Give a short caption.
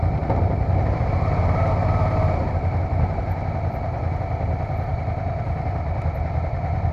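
Motorcycle engines heard from a camera mounted low on one bike.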